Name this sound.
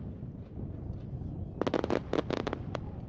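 fireworks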